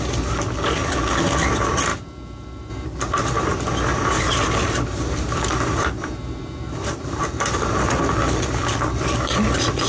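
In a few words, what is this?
cat toy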